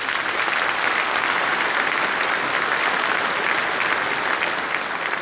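A large audience applauding: dense, steady clapping that starts suddenly and begins to die down near the end.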